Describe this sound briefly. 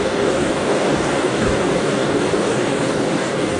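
Steady roar inside an R179 subway car running along the track: wheels on rails and running gear, an even rushing noise with a faint hum that does not change.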